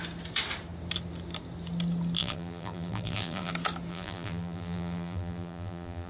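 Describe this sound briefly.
A few light clicks as the air rifle is handled.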